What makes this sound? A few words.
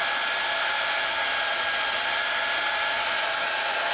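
hair dryer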